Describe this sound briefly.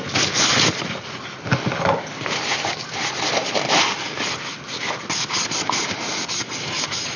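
Paper shop towel rubbing and crinkling in irregular strokes as gloved hands wipe oil off a plastic oil filter housing cap.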